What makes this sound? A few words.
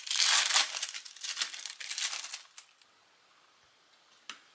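plastic wrapper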